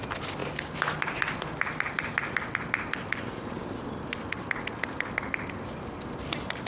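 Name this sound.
clicks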